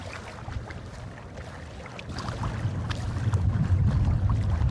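Wind buffeting the microphone, a low rumble that grows stronger about halfway through, over the faint lapping of choppy river water.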